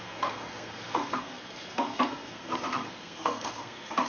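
Irregular light metallic clinks and knocks, often in pairs, as a drill-press chuck holding a 5/16-18 tap is turned by hand to cut an internal thread.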